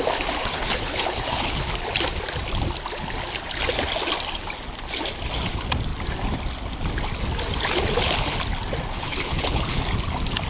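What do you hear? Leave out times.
Choppy lake water lapping and splashing against a rocky shore, with steady wind rumbling on the microphone.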